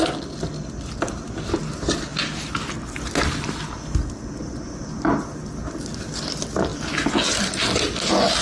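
Fillet knife slicing and scraping through a speckled trout on a plastic cutting board, with soft rustling of the fish being handled and a couple of sharp taps of the blade against the board.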